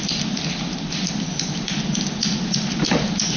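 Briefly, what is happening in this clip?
Kittens eating wet food from a plate.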